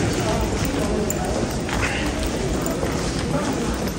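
Footsteps of people walking on a polished stone floor in a long hard-walled passageway, with a faint murmur of voices.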